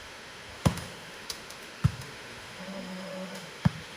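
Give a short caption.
Volleyball being hit back and forth in a rally on an outdoor court.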